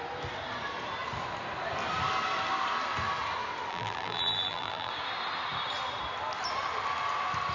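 Volleyballs thudding and bouncing on a hardwood gym floor at irregular moments, over a constant murmur of spectators' chatter in a large, echoing sports hall.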